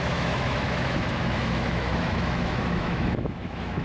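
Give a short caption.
Heavy diesel dump trucks driving past, their engines running under load, with wind buffeting the microphone.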